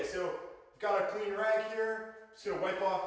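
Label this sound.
drywall sander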